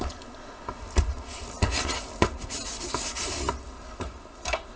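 Soft rubbing with a few scattered light knocks and taps as paint is worked through a stencil: a foam roller put down on the work table and a rag dabbed over the stencil.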